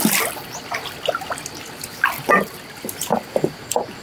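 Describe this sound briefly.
Water splashing and sloshing in irregular bursts, with a few sharp knocks in between.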